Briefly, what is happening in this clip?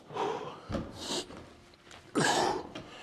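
A man's forceful, voiced exhalations as he strains through barbell rollouts.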